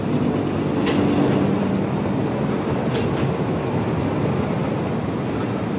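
Diesel shunting locomotive running with freight wagons: a steady running noise of engine and wheels on the rails. A sharp metallic clack comes about half a second in, and another about two and a half seconds in.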